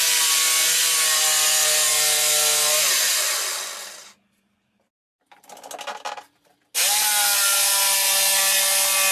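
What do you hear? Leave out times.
Corded jigsaw with its blade tilted to 45 degrees, cutting into the edge of a thick solid-wood circle.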